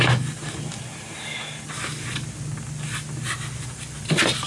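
A marker scratching around the edge of a round hatch-lid template on cardboard, with light handling knocks as the lid is held in place, over a steady low hum.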